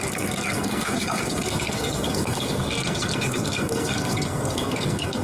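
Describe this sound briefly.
Hot oil sizzling and crackling with dense fine pops as battered pieces of bull stomach deep-fry.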